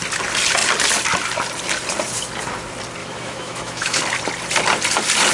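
Rottweiler stepping and pawing in a shallow plastic kiddie pool, water splashing and sloshing around its legs in uneven strokes.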